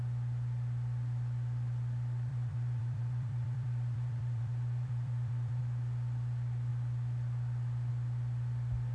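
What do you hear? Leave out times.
A steady low electrical hum, one unchanging tone with fainter overtones above it.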